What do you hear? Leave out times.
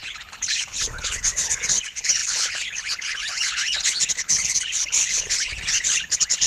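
A flock of budgerigars chattering, chirping and squawking together.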